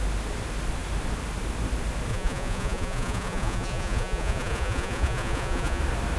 VILLAGE AFTERNOON AMBIENCE
Quiet afternoon atmosphere in the small village
afternoon, ambience, country, countryside, field-recording, moped, rural, village